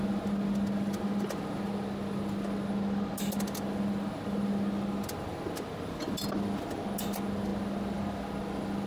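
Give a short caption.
TIG welding arc running: a steady low hum with a few short gaps, and scattered sharp clicks and crackles.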